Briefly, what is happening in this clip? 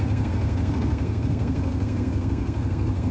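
A river boat's engine running steadily, a constant low drone with no change in speed.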